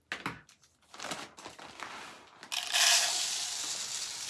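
Plastic rice bag crinkling as it is handled, then, about three seconds in, dry rice pouring from the bag's cut corner into a glass cup as a steady hiss that gradually grows quieter.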